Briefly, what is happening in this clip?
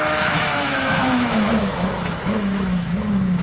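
Peugeot 207 S2000 rally car's two-litre four-cylinder engine at racing revs, its pitch climbing and falling through gear changes as it drives past.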